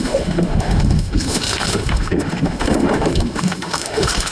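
Fishing reel being cranked to bring in a hooked chain pickerel, with irregular clicks and knocks as the fish is lifted to the boat.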